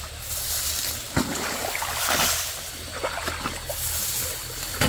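Rice stalks rustling and muddy water sloshing as hands work at the base of plants in a waterlogged paddy. There are two sharp knocks, one about one and a half seconds in and one near the end.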